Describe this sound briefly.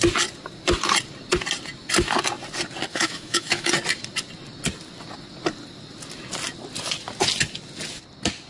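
Repeated sharp chopping strikes on bamboo.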